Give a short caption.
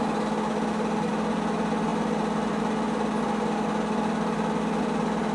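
Film projector running steadily: an even motor whir with a constant low hum, no change in speed.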